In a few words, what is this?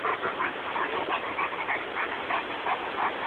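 dog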